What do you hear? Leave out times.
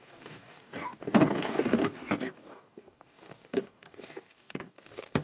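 Electric turbine-cut garden chipper's motor running with a steady even hum.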